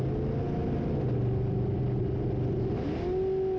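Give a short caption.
Hallett long-deck flat-bottom jet boat's engine running under way.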